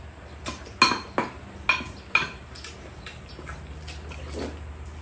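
Spoons and chopsticks clinking against ceramic bowls during a meal: about five sharp clinks in the first half, the loudest about a second in, then only small faint taps.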